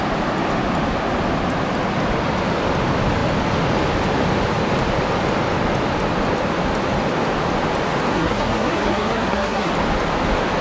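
Small waves breaking and washing up a flat sandy beach, a steady rushing noise.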